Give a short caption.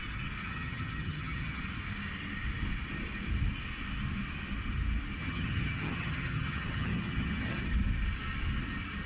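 Water-powered funicular car of the Lynton and Lynmouth Cliff Railway running down its steep track: a steady rumble and rushing noise.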